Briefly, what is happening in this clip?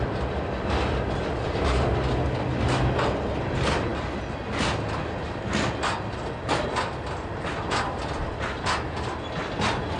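Union Pacific train rolling slowly at about 5 mph, its wheels and cars giving irregular sharp clacks over a steady rumble.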